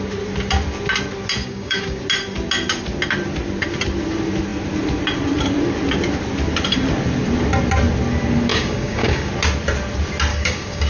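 Wooden spatula stirring and clicking against a non-stick wok as diced garlic and onion stir-fry in hot oil, with a faint sizzle. The clicks come irregularly, several a second at first, then sparser, with the loudest knocks past the middle.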